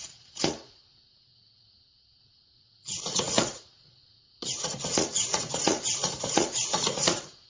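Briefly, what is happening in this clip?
A silver-painted wooden 'useless box': its toggle switch is clicked on, and the motor-driven arm pushes up the lid and flicks the switch back off, with the lid clapping shut.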